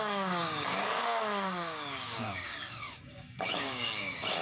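Electric sewing-machine motor driven through its carbon-pile foot pedal, whirring up in short bursts several times and winding down after each, its pitch falling as it slows.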